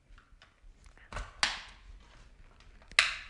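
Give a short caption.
Plastic case of a Sirius XM satellite radio receiver being pried open with a flat-blade screwdriver: a run of sharp clicks and creaks, with several louder cracks as the snap-fit seams give way.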